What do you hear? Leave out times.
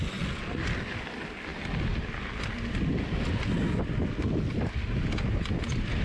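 Wind buffeting a handlebar-mounted action camera's microphone, over the rumble of a mountain bike's tyres rolling on a dirt trail, with scattered clicks and rattles from the bike.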